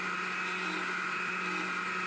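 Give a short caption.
Carving chainsaw with a narrow carving bar running at a steady high speed, trimming and cleaning up a small carved wooden heart; the engine note holds one even pitch throughout.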